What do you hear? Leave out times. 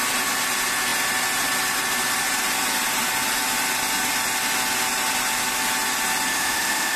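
Micro turbojet engine running at a steady speed: a loud, even rushing roar with several steady whining tones.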